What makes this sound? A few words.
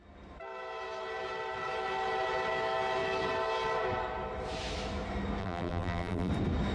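train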